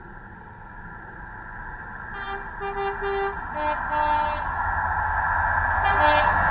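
Train approaching and sounding a two-tone horn, a high note then a low note about two and a half seconds in, with another short blast near the end. Its running drone grows steadily louder throughout.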